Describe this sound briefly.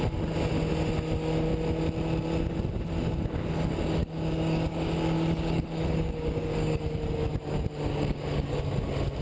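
Yamaha R6's inline-four engine running under way, heard from on the bike with a steady rush of wind noise.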